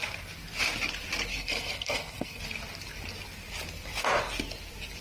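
Golden retriever licking and chewing food from a plastic container, in a series of short wet smacks and small clicks. A single sharp knock about four seconds in.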